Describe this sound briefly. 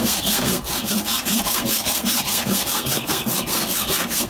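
Handsaw cutting a notch into a wooden spoon blank.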